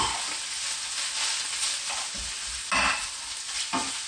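Ginisang talong (garlic, onion, ground chicken and eggplant) frying in a pan with a faint steady sizzle, while a utensil stirs it and knocks against the pan three times, the sharpest knock about three seconds in.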